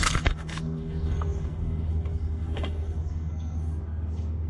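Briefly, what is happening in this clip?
A motor starts and runs with a steady low hum, growing slightly louder.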